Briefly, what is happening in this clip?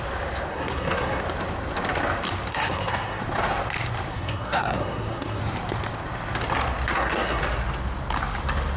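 Inline skate wheels rolling over stone paving, a steady low rumble, broken by many irregular sharp clacks and knocks of skates hitting the ground and ledges.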